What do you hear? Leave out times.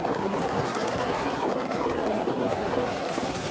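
Sand buggy engine running steadily as the open-frame buggy drives over the dunes: a loud, continuous mechanical noise.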